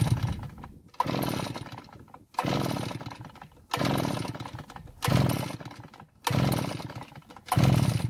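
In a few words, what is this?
pull starter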